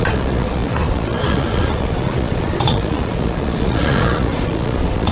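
Computer mouse clicking in near silence: a faint single click, then a quick double click about three seconds in and another near the end.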